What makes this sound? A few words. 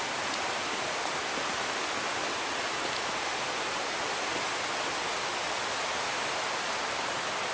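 waterfall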